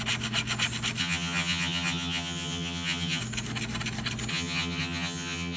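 Scratch-off lottery ticket being scratched hard with a bottle-opener-style scratcher tool: rapid, even back-and-forth rasping strokes on the card's latex coating, over a steady low hum.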